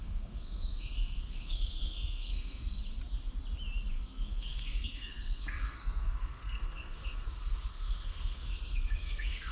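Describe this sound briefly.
Wild birds singing, with many short overlapping chirps and trills from several birds, over a steady low rumble.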